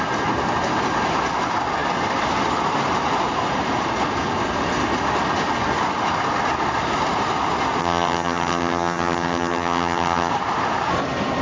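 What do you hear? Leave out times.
Busy fairground ambience.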